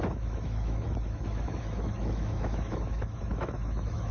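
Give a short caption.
Motorboat engine running steadily under way, a loud low hum, with wind buffeting the microphone and the rush of the wake.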